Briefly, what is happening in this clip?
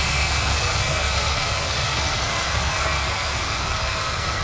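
Airbus A319 jet engines whining steadily as the airliner rolls away on the ground, the whine fading with distance.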